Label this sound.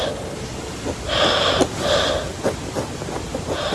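breathing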